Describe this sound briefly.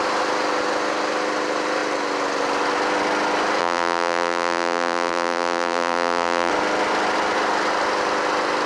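Craftsman M250 front-wheel-drive self-propelled push mower being started: a few short clicks.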